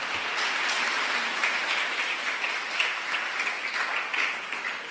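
Audience applauding, a dense clatter of many hands clapping that begins to die away near the end.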